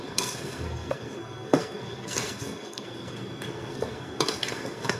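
Chicken pieces and thick masala being stirred and scraped with a spatula in a stainless steel kadai over a low flame, as the masala is sautéed (kasha) into the chicken. A few knocks of the spatula against the pan, the sharpest about one and a half seconds in.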